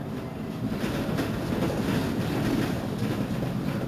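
Mercedes-Benz Citaro C2 city bus idling at a stop, its diesel engine running steadily with a rattle. The sound gets louder about a second in and eases back near the end.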